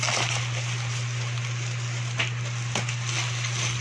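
Plastic bubble wrap crinkling and rustling as it is pulled and cut with scissors, with a few sharp clicks, the loudest about half a second in and about three seconds in. A steady low hum runs underneath.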